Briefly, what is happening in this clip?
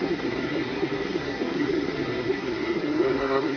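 Brown & Sharpe No. 2 universal cylindrical grinder running, its wheel spindle and hydraulic drive giving a steady hum with a thin high whine above it.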